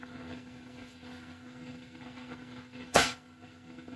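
Two AC contactors dropping out together with one sharp clack about three seconds in, as the temperature controller's setpoint is turned down below the reading and its output switches the coils off.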